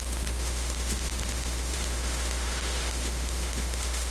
vinyl noise
All the track gaps from a record of the 60's cut together for some extended lofi record noise.
crackle, dust, hiss, lofi, lp, noise, pop, record, static, surface-noise, turntable, vintage, warm